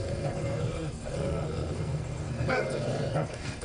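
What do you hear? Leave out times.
Pit bull growling steadily with a deep, rough growl while gripping and tugging in a bite-and-pull exercise.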